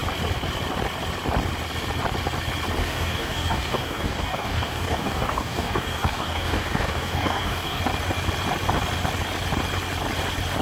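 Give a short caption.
Honda Tiger's single-cylinder four-stroke engine running at a steady cruise, heard from the rider's seat with wind and road noise on the microphone.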